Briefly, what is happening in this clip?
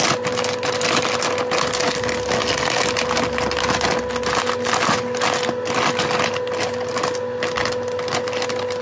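Clear polypropylene mushroom grow bags filled with grain crinkling and crackling as they are handled and their tops folded, with irregular light clicks. A steady hum runs underneath.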